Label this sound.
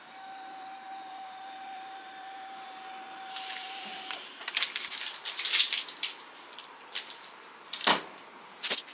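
plastic bag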